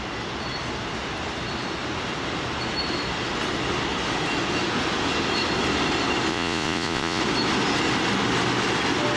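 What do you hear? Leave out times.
A freight train of open wagons hauled by an electric locomotive rolling past on the rails.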